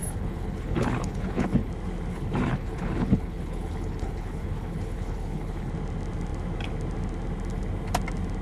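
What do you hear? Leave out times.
Peugeot 206 1.4 HDi's 8-valve common-rail turbo diesel engine running, heard from inside the cabin while driving. A steady low drone is broken by frequent sharp clicks and knocks from the car's interior.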